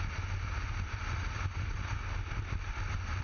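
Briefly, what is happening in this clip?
Cruiser motorcycle riding at a steady road speed, its engine running under a wind rush, heard from a helmet-mounted camera. An even, unchanging roar with no revving or gear changes.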